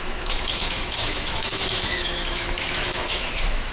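Typing on a computer keyboard: a run of light, irregular keystrokes.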